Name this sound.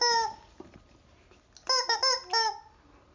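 squeaky toy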